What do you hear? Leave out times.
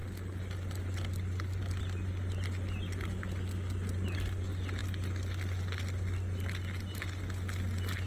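Footsteps of a person and a small dog walking on asphalt.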